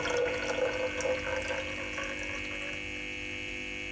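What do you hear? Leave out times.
Nitto Kohki BPH-414G piezoelectric pump, driven by a bimorph vibrator, starting up and running with a steady buzzing tone. Water gurgles through its tube and splashes into a cylinder.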